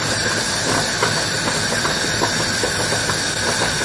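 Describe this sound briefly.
Large pot of water at a rolling boil on a gas stove: a steady hiss, with faint small ticks and pops here and there.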